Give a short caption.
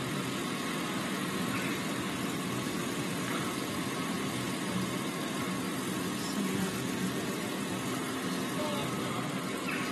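An engine idling with a steady, unchanging hum.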